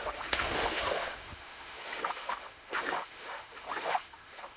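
Shallow shore water lapping and sloshing. About one and a half seconds in it switches to a quieter, different water sound with irregular gurgling surges.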